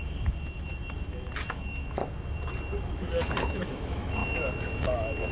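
Volvo coach bus's diesel engine idling with a steady low rumble, a thin high whine running over it, and a few sharp knocks.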